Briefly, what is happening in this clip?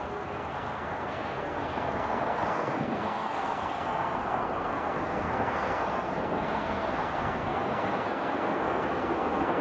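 Boeing 777-300ER airliner's GE90 turbofan engines passing low overhead on final approach to land: a broad jet rush that swells as it nears.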